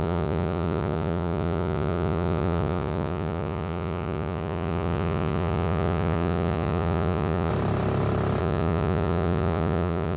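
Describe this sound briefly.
Predator 420cc single-cylinder four-stroke engine running steadily under load on a Mud-Skipper Sport surface-drive mud motor pushing a jon boat.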